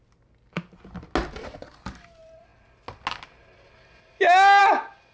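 Handling of a plastic takeout container and its lid: a few sharp clicks and knocks, the loudest about a second in. A man's short high-pitched vocal exclamation follows near the end.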